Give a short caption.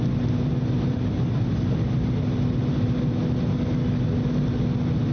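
Steady cabin drone inside an Embraer E190 airliner on approach: its General Electric CF34 turbofan engines and airflow, with a steady low hum tone and a fainter higher one over a deep rumble.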